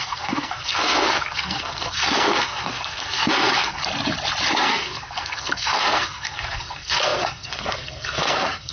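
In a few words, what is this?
water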